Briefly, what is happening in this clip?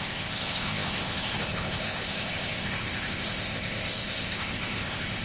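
Band sawmill running steadily with its blade sawing lengthwise through a log: a constant low machine hum with a hiss from the cut.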